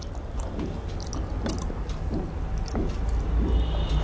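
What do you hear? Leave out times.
Close-up chewing and wet mouth smacks from eating rice mixed with spinach saag by hand, with fingers squishing the food on the plate: irregular small clicks and squelches.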